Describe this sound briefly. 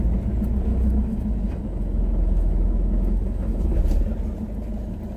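Car driving slowly on a narrow road.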